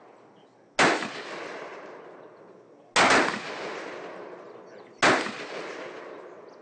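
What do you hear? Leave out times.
Smith & Wesson M&P15 AR-15 rifle firing single shots at a slow, irregular pace, about a dozen in all, with a few quick pairs. Each sharp report trails off in a long echo, and some quieter shots come from other guns on the firing line.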